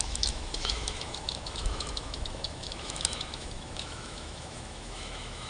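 Rapid small metal clicks and ticks of an Allen key working stainless-steel socket-head bolts snug into a nylon housing, thick for the first three seconds or so and then thinning out.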